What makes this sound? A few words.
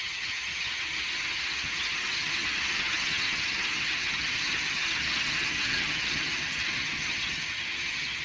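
bird flock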